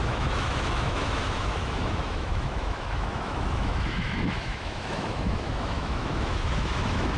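Sea swell surging and breaking over rocks in a steady wash, with wind rumbling on the microphone.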